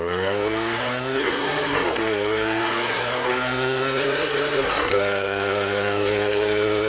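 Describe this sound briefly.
Turbocharged VW Polo TSI engine, remapped to stage 2 and fitted with an aftermarket exhaust.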